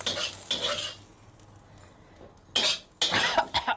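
Metal spatula scraping and knocking against a wok as fried chilies, tomatoes and shallots are pushed out into a stone mortar, with a faint sizzle of hot oil at first. A cluster of louder scrapes and knocks comes in the second half.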